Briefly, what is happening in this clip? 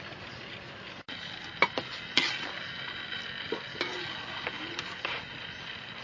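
Octopus being handled in a metal cooking pot: a steady hiss with scattered clinks and knocks of a utensil against the metal.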